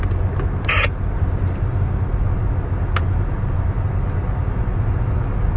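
CSX freight train's cars rolling past with a steady low rumble. Two short, higher-pitched sounds cut in, one about half a second in and one near the end.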